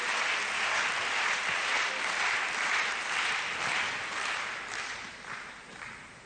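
Tennis crowd applauding a won point, the clapping fading away over the last two seconds or so.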